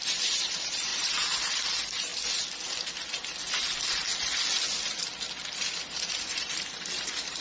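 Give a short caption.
Wet squishing and plastic rustling as a bag-covered hand kneads salted fish pieces into sticky black tapai in a metal pan.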